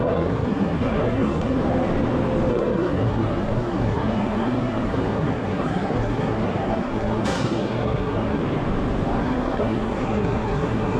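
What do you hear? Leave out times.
Steady room noise of a large training hall.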